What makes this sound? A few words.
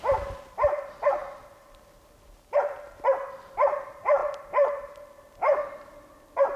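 dog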